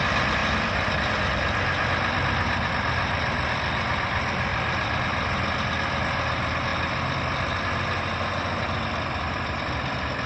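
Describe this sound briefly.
Mack MP8 12.8-litre inline-six diesel engine of a heavy truck idling steadily.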